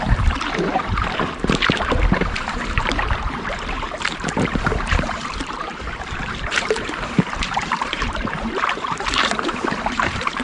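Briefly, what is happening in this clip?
Kayak paddle strokes on calm water.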